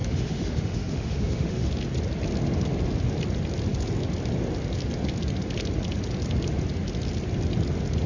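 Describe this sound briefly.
Heavy rain falling steadily in a thunderstorm.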